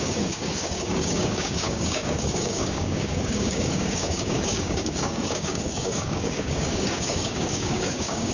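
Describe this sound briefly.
Automatic power-cord crimping machine running: a steady, dense clatter of small clicks and knocks from its fixture conveyor and crimping stations.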